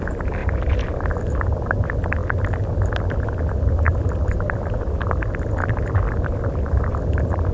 Soundscapes > Nature
Underwater - seashore
Underwater during low tide, in France
field-recording, ocean, shore, underwater, seaside, sea